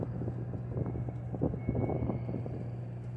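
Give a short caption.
Road traffic: a steady low engine hum.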